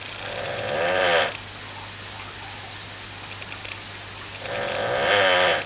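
A dog snoring: two drawn-out snores about four seconds apart, each lasting about a second.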